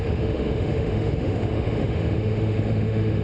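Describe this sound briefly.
Rotax 912 flat-four aero engine fed by an Aeroinjector, running steadily at takeoff and climb power with the propeller, heard from inside the light aircraft's cockpit as a constant drone.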